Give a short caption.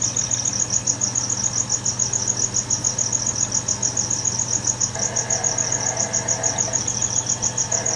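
Crickets chirping in a steady, fast, even pulse, with a low steady hum beneath.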